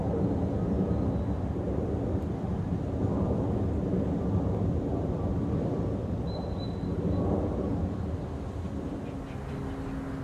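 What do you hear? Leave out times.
Small birds chirping in short high calls while a pigeon coos in a run of evenly spaced low notes.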